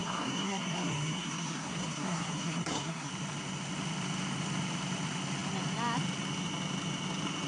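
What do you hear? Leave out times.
Electric food processor motor running steadily, a constant low hum with a thin high whine, as it beats eggs with vanilla for cake batter.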